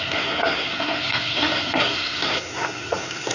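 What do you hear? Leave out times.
Chopped onions frying in oil in a nonstick pan, stirred with a wooden spatula: irregular scrapes and taps of the spatula against the pan over a steady sizzle.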